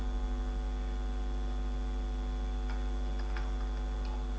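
Steady low electrical mains hum with faint fixed tones on the recording, and a few faint clicks about three seconds in.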